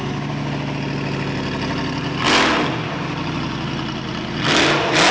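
Car engine idling steadily, then revved: a short blip about two seconds in and two more near the end, the pitch rising and falling back.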